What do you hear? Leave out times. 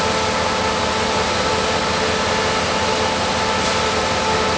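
CRRC CDA5B1 (QSY) diesel-electric locomotive standing at idle: a steady drone with a low rumble and several held hums.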